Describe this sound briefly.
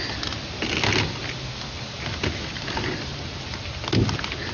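Hands handling a plastic wiring-harness connector and its wires, which are being slid and clipped back into place: irregular small clicks, taps and rustles.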